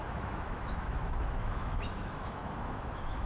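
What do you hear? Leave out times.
Outdoor ambience.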